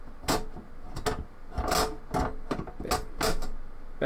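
A hard drive being slid and nudged into a sheet-metal drive cage: a run of irregular sharp clicks and knocks, several loud ones among lighter taps.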